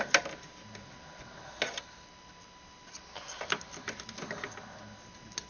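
Light scattered clicks and taps of a SATA power connector being lined up and pushed onto a hard drive while the drive is handled: a few at the start, one about two seconds in, and more small ones later on.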